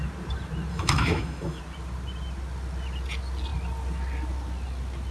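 BMX bike riding a halfpipe ramp: a sharp knock about a second in, over a low steady rumble, with faint bird chirps now and then.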